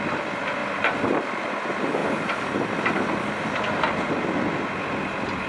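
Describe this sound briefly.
ACE DigMaster AX-124 backhoe loader's diesel engine working under load while the backhoe bucket digs and scrapes through rocky soil, with scattered clatter of dirt and stones.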